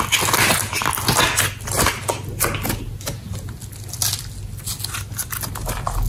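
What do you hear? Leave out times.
Glossy slime being pressed and peeled out of a plastic compartment box by fingers, giving irregular sticky crackles, pops and tearing sounds.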